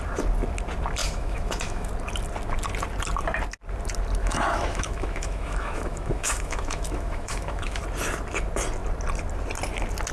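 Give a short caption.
A man eating and chewing mouthfuls of mutton curry and rice taken by hand, with many short mouth clicks.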